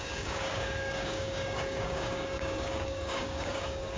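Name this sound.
hum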